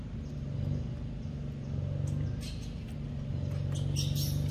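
A steady low engine hum, like a motor running close by, swelling and easing every second or so. Over it, in the second half, come short crackly clicks and wet crunches as a macaque bites into a ripe mango.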